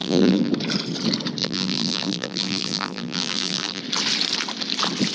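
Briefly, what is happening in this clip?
Water sloshing and splashing around a small paddled wooden canoe: a paddle dipping and water lapping against the hull in uneven bursts.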